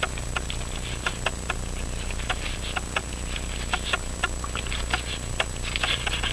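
Light, irregular clicks and taps as a brass clock mainspring barrel and its cap are handled with pliers, with a short rustle of paper towel near the end.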